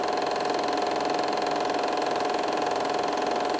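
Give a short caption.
8mm film projector running steadily: a constant mechanical whir and hum from its motor and film-advance mechanism, with no change in pace.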